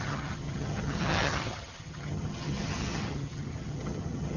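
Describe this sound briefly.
Wind buffeting the camera's microphone during a downhill ski run, a steady low rumble.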